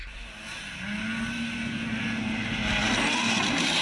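Snowmobile engine running at high revs with the hiss of the track in snow, growing louder as the sled comes closer. The sound breaks off suddenly near the end.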